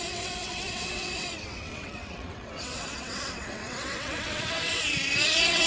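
Radio-controlled model motorcycle's small motor whining, its pitch wavering up and down with the throttle. It grows louder near the end as the bike runs close by.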